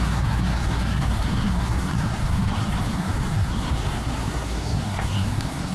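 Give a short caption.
Backyard songbirds giving many short, high chirps and call notes, scattered and overlapping, over a low steady rumble.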